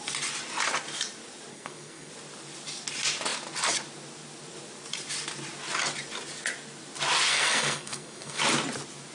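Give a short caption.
Pages of a spiral-bound paper sketchbook being turned and handled: scattered short rustles and clicks.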